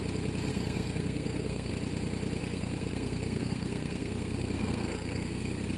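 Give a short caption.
1981 Ford 555 backhoe's engine running steadily at the operator's seat while the boom and ditching bucket are worked through the soil.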